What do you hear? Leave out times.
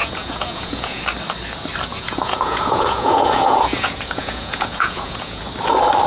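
Jindo dog licking ice cream from a small cup, with irregular wet lapping and smacking clicks and a few short louder bursts of licking.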